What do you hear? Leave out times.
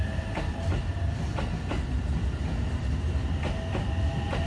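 A JR West 225-series electric multiple unit pulling away and accelerating. Its inverter-driven traction motors whine in tones that climb steadily in pitch, over a heavy rumble and the clack of wheels over rail joints.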